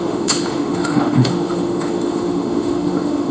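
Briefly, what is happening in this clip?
A person chewing a mouthful of baked fish, faint.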